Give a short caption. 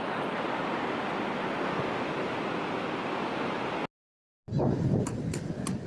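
Steady rush of surf washing onto the beach.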